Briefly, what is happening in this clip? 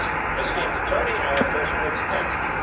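Ten-Tec Argonaut V HF transceiver being switched on.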